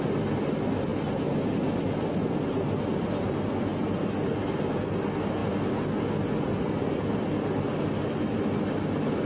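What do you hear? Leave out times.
Punni Grain Cruiser combine harvester running under load while harvesting wheat, its engine and threshing and straw-making machinery making a heavy, steady noise.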